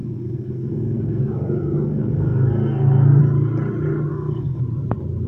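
A low rumble that swells to a peak about halfway through and then eases off, with one sharp click about four and a half seconds in.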